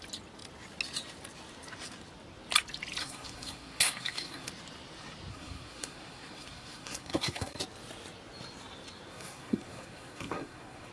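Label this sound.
pouring liquid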